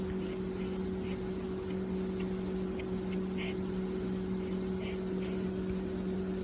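Kitten purring steadily, close to the microphone, while it is stroked under the chin.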